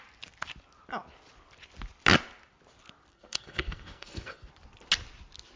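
A few sharp knocks and clicks, the loudest at the start, about two seconds in and about five seconds in, with faint handling noise between them.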